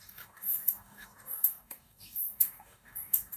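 Airsoft piston being worked by hand in its cylinder: irregular short puffs of air and plastic clicks, about two or three a second. It is the sign of a loose piston seal that lets air escape, the piston's compression not tight.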